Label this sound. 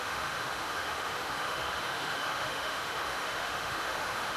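jet aircraft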